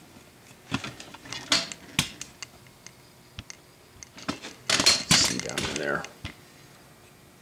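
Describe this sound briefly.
Metal bandsaw guide parts and hand tools clinking and clattering on the metal saw table while the lower guide is swapped out.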